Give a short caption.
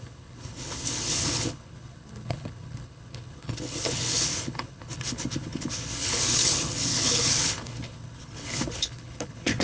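Sheets of paper and plastic cling wrap rustling and crinkling as a clothes iron is run over the paper and the paper is handled and lifted.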